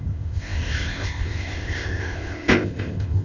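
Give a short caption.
Vintage Otis elevator car travelling upward.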